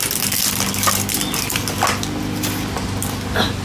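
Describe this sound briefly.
Plastic wrapping crinkling and tearing as 5 Surprise toy capsule balls are peeled open by hand, in scattered short crackles and clicks over a steady low hum.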